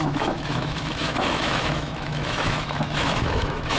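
A clear plastic bag crinkling as a hand rummages inside a biscuit tin to pull out crackers. The rustle comes in a few louder spells.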